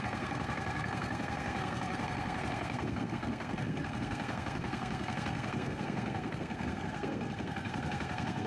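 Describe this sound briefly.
Diesel power tiller's single-cylinder engine running steadily under load, with a fast, even beat.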